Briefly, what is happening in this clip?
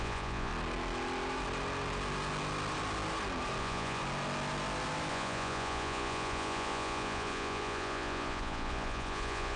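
Ducati Monster 1100 EVO's air-cooled L-twin engine heard from on board at track speed. Its pitch climbs as it accelerates and drops sharply several times as the rider shifts or rolls off for corners, over a constant rush of wind. The recording is very loud throughout.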